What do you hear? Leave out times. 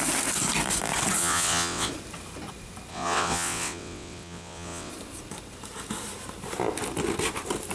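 A cardboard subscription box being opened and handled by hand, the lid coming off.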